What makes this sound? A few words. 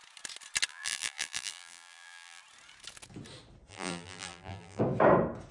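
hand tools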